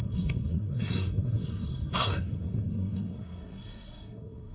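Steady low road rumble inside a moving car's cabin on snowy streets, with two short hiss-like bursts about one and two seconds in. The rumble eases off and gets quieter from about three and a half seconds.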